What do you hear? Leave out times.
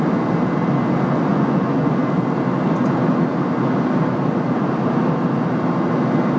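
Steady in-cabin noise of a Boeing 737-800 in flight.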